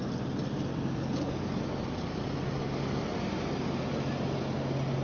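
Steady outdoor background noise, a constant rumble and hiss with a low hum, like street traffic.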